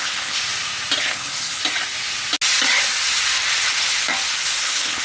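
Pork intestine sizzling in a hot wok while a metal spatula stirs it, with a few sharp knocks and scrapes of the spatula against the wok.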